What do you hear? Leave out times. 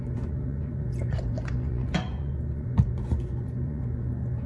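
Chicken stock pouring from a carton into a glass measuring cup, with splashing and dripping over a steady low hum.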